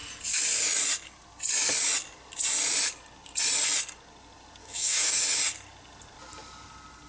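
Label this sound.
spray can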